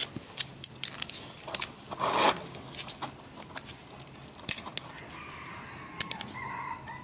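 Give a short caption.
A steel screwdriver scraping and clicking against the metal end housing of an old table-fan motor around its bearing seat, in irregular sharp ticks and scrapes.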